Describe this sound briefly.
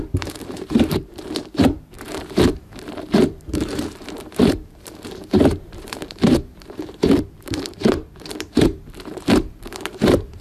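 Glossy slime studded with small foam beads being pressed, poked and kneaded by hand.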